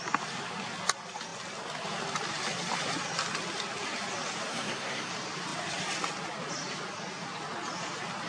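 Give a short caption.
Outdoor forest ambience.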